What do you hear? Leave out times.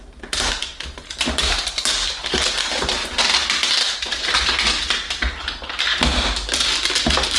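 Paper wrapping being torn and crinkled off a hard plastic toy case, a continuous crackling rustle full of small clicks, with occasional knocks of the plastic case.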